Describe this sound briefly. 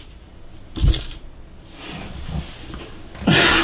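Clinks and knocks of glass and ceramic on a porcelain toilet tank lid as objects are lifted off it.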